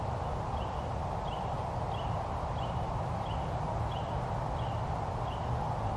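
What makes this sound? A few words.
outdoor ambience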